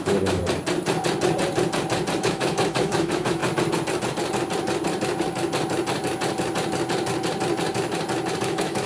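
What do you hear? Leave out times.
CNY computerized embroidery machine stitching a design: a rapid, even needle clatter.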